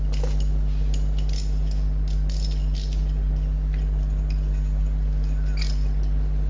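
Brake pads and metal caliper parts being handled at a motorcycle's rear brake caliper: scattered light metallic clicks and clinks, a few in quick succession around the middle, over a steady low hum.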